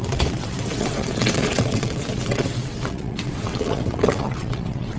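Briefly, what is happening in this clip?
Small, irregular wet clicks and squelches of a thick, watery paste being squeezed and worked, over a steady low hum.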